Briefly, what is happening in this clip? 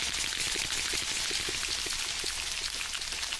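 A dense crackling patter of many tiny clicks from the show's soundtrack.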